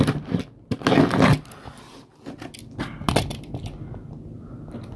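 Packing tape on a cardboard shipping box being slit with a box cutter and torn: loud tearing in the first second and a half, then quieter scattered crinkles and clicks.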